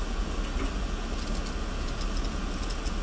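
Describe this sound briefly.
Light, sparse clicks and rustling from a fabric strip and wire being pulled through a metal tube-making tool.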